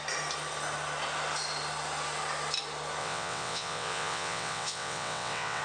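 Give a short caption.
A steady hiss and low hum of workshop equipment, with a few light metallic clinks as a spirit level is set against a steel pipe elbow.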